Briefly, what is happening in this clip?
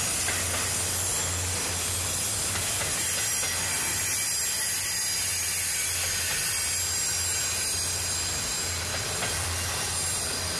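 Double-stack container freight cars rolling across a steel girder bridge: a steady, loud rumble of wheels on rail.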